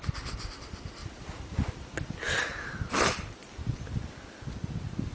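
Two dogs playing, with a few short breathy huffs (the loudest pair about two seconds in) over low scuffling of paws on the floor.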